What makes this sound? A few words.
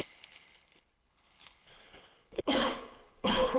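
cough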